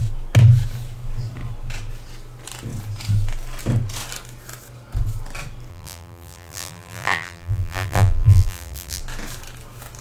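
Trading card packs and cards being handled by hand: foil wrappers crinkling and a run of sharp, irregular snips and clicks, the loudest about half a second in and another about six and a half seconds in.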